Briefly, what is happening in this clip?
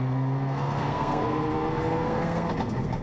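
Citroën DS3 R3 rally car's turbocharged four-cylinder engine heard from inside the cockpit.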